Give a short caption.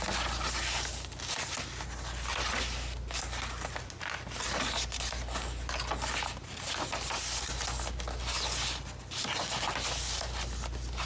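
Paper pages of a handmade journal being turned one after another, the stiff, stained vintage sheets rustling and swishing with each turn at an uneven pace.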